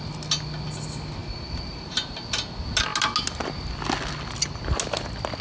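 Lug nuts being taken off a car wheel: scattered light clicks and clinks, with a quick cluster of them about two and a half seconds in and another sharp click near the end.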